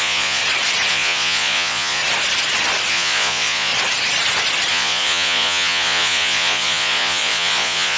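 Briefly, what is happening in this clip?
BM-21 Grad multiple rocket launcher firing a salvo: a loud, steady rushing noise of rockets launching in rapid succession.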